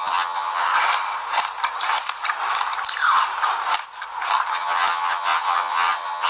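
Close-miked crunching and crackling of sesame seeds being chewed: a dense run of sharp little clicks. Midway and after, there is a dry scraping rustle as a stick-held bar is pressed into a bowl of loose sesame seeds.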